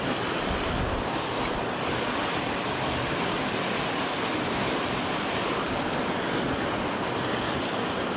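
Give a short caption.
River water rushing past in a steady, even noise that does not break or change.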